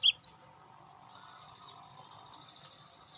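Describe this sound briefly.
Cinereous tit (gelatik batu) singing.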